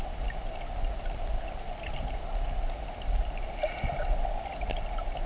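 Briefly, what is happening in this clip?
Muffled, steady rush of creek current heard underwater, with a low rumble and a few faint clicks.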